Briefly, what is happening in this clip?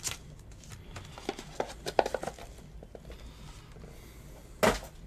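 Foil trading-card pack wrappers being handled and crinkled.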